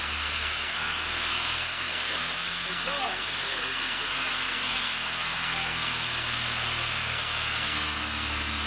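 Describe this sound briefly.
Steam locomotive No. 734, a 2-8-0, hissing steadily as it vents steam while the turntable turns, over a low steady hum.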